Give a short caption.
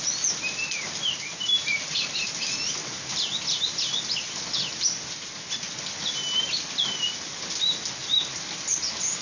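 A young oriental magpie-robin chirping and twittering in scattered bursts of short, high notes over the steady hiss of heavy rain.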